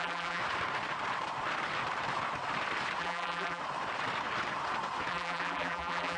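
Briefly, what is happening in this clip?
Passenger train running at speed: a steady rush of wheel-and-rail noise and wind along the coaches.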